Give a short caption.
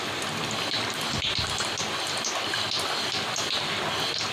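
Masala-coated onion rings deep-frying in hot oil in a kadai: a steady sizzle with frequent sharp crackling pops.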